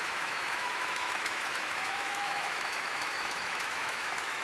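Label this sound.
audience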